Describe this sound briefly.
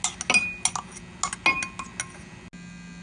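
Glassware clinking over a steady low hum.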